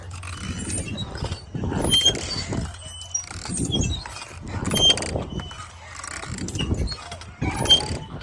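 Playground swing set creaking and squeaking rhythmically at its metal hangers as the swings go back and forth, with air rushing past the microphone on each pass, about every second and a half.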